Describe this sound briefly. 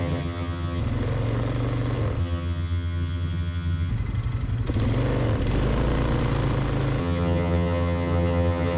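Polaris ATV engine running at speed on a dirt trail, its note rising and falling as the throttle is opened and eased off.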